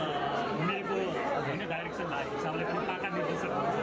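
Only speech: people talking, with a background of crowd chatter.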